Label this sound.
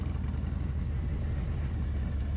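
motorcycle engine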